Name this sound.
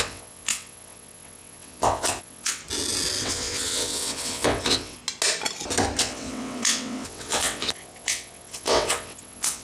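glass cutter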